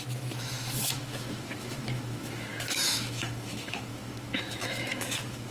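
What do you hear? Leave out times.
A paper sticker peeled from its backing and pressed onto a planner page: scattered soft paper rustles and light taps.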